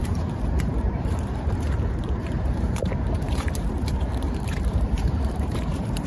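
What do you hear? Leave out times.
Footsteps crunching over seaweed and wet sand on a shoreline, with scattered small clicks and two sharper clicks.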